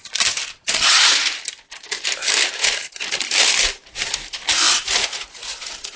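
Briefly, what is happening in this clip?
Brown masking paper crinkling and blue masking tape ripping off the roll as a 3M hand masker dispenses taped paper that is wrapped around a cabinet drawer box, in irregular bursts of rustling and tearing.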